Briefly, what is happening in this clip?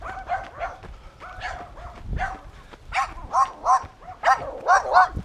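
A dog barking over and over.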